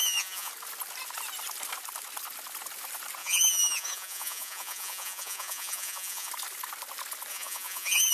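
Calves sucking and slurping milk at a teat feeder, a busy, wet clicking. Three short, high squawks, about four seconds apart, are the loudest sounds.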